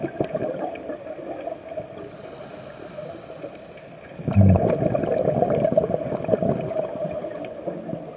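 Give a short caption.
Underwater bubbling and gurgling from a scuba diver's exhaled air bubbles, in two bursts.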